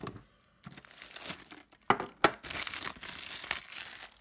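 Clear plastic shrink wrap being peeled off a tin and crumpled in the hand: irregular crinkling, with a short pause early on and a couple of sharp crackles about two seconds in.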